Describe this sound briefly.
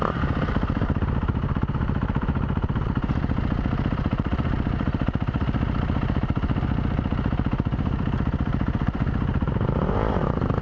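Dirt bike engine starting.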